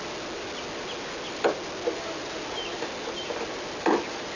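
Plastic cowl trim pieces clicking as they are pressed together at the base of the windshield: two sharp clicks about two and a half seconds apart, the second one louder.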